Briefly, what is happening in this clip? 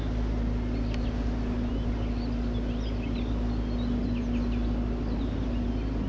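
Canal boat's engine running steadily under way, a constant low drone with a hum. Birds chirp briefly in the background.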